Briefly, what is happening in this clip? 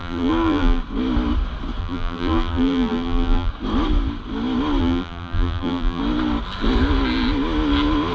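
Off-road 250 cc class motorcycle engine being ridden hard.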